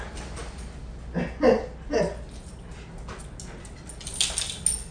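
A small dog gives three short whines about a second and a half to two seconds in. Near the end come light clicks and a high jingling as it trots across a tile floor.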